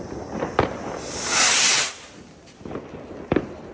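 New Year's Eve fireworks. A shell rocket gives a hissing rush that lasts under a second, and sharp bangs of fireworks go off around it, the last one near the end as a shell bursts in the sky.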